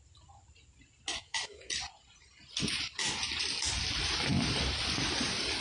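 Three short sharp clicks of a steel bolt and washers being handled, then a steady hiss with two sharp knocks.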